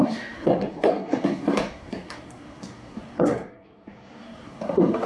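Objects being handled and set down on a table: a run of light clicks and knocks, then one sharper knock about three and a half seconds in, like a small spice jar being put down.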